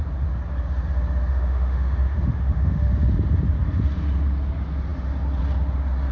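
General Electric diesel-electric locomotive running at low throttle as it creeps toward the platform: a steady low rumble with a faint steady tone above it. Wind buffets the microphone in gusts through the middle.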